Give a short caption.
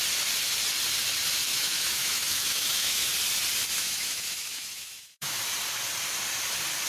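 Rib-eye steaks sizzling on a hot barbecue griddle plate.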